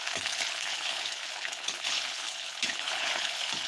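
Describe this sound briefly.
Buffalo meat and tomato pieces sizzling steadily in a metal karahi, with a metal ladle stirring and scraping against the pan in small clicks.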